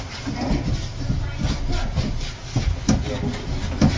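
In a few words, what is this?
spray bottle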